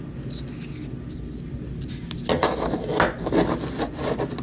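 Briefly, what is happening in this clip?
Thin cut sheet-metal parts being handled.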